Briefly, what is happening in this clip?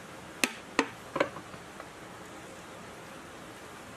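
Sharp metal clanks of a wrench and the engine's side cover knocking against the cast-iron diesel engine block as the cover is taken off.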